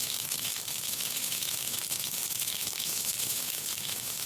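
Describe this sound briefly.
Steady rain falling: a dense, even patter of countless small drop hits with a bright hiss.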